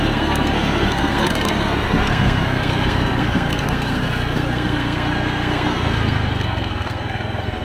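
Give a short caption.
A vehicle's engine running while travelling along a road, with its note shifting in steps.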